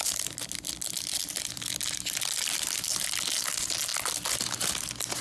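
Foil wrapper of a trading-card pack being torn open and crinkled by hand, a dense crackling that grows loudest in the middle and eases off near the end.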